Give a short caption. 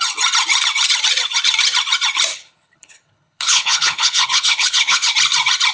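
A steel kitchen knife blade is drawn rapidly back and forth along a honing steel, making quick metal-on-metal scraping strokes.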